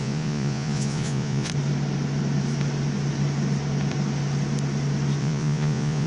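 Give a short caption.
Jet airliner cabin noise heard from a window seat: the engines and rushing air give a steady low drone with a hiss over it, holding one level throughout.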